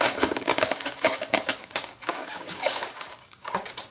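Latex twisting balloons being handled, pulled and worked, giving a quick run of short squeaks, rubs and crackles that thins out towards the end.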